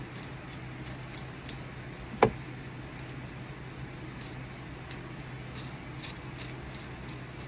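Hand carving knife shaving and scraping a wooden walking stick in short, irregular strokes, two or three a second, over a steady low hum. One sharp tap sounds about two seconds in.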